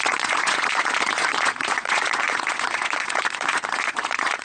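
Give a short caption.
Applause: many hands clapping in a dense, steady patter that starts suddenly.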